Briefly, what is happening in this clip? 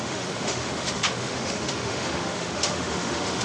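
Road noise inside a moving car's cabin: a steady rumble of engine and tyres on the road, with scattered light clicks and rattles.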